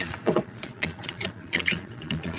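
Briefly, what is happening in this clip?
Plastic wiring-harness connectors being handled and pushed together behind a car's lower dash panel: scattered small clicks and rustles of plastic and wire.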